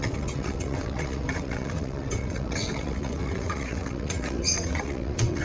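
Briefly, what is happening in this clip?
Wire whisk beating egg and sugar in a stainless steel bowl: a rapid, irregular patter of clicks as the wires tap and scrape against the metal.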